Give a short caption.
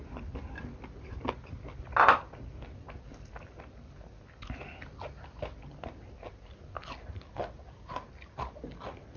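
Close-miked eating: crunching bites and chewing of fried carp, rice and raw lettuce and other raw vegetables eaten by hand. The sharp crunches come at irregular moments.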